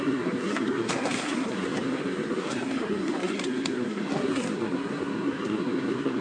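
Steady rush of distant surf, with scattered footsteps splashing and scraping across shallow tide pools on a wet rock reef flat.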